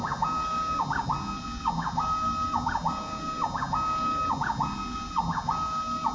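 Stepper motors driving the ballscrews of a CNC-converted Warco WM18 mill, moving the table back and forth at high speed without cutting. A steady high whine breaks at each reversal into a short swoop in pitch and a click, then starts again, a little more than once a second.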